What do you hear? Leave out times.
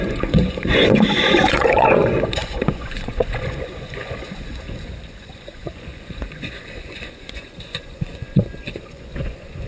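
Underwater sound through a submerged camera.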